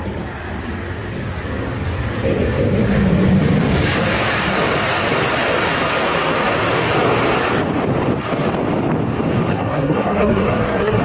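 A Whoosh Jakarta–Bandung high-speed electric train passing the tunnel mouth at speed. A rush of air and wheels builds over a couple of seconds and stays loud for about four seconds as the train goes by. The hiss then cuts off suddenly about seven and a half seconds in, leaving a low rumble of wind buffeting in the train's wake.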